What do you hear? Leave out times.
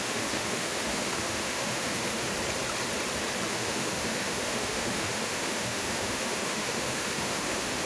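A shallow, rocky mountain stream running over boulders and small cascades: a steady rush of water.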